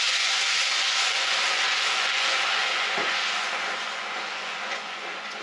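Red wine poured into a hot wok of browned garlic, onions, butter and oil, hissing and sizzling loudly as it deglazes the pan. The hiss fades slowly.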